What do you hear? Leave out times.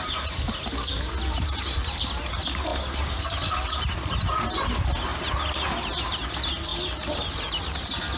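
A flock of newly hatched Pekin ducklings peeping constantly, many short high calls overlapping, with light clicks of their bills pecking feed in an aluminium basin.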